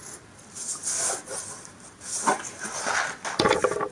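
Hobby knife blade drawn along a steel ruler, lightly scoring fold lines into paper in short scratchy strokes. Near the end there is a quick rattle of clicks and knocks as the ruler and sheet are moved.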